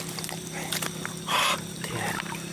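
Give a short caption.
A hooked baung catfish thrashing at the water's surface.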